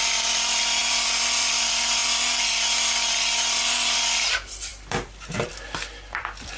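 Electric salt mill grinding salt, its motor whirring steadily, then cutting off suddenly about four and a half seconds in. A few sharp knocks and clatters follow.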